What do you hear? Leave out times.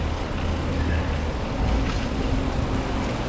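Street ambience heard from a moving bicycle.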